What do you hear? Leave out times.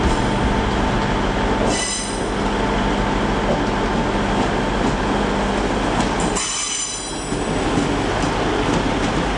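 Diesel multiple-unit trains, a Class 158 and a Class 222 Meridian, moving through a station: steady engine and rail noise.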